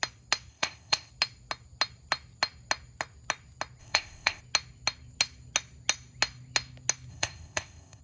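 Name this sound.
hammer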